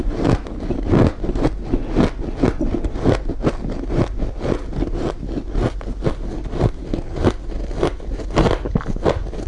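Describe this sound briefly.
A big mouthful of crushed ice being chewed, with dense, irregular crunches that go on without a break.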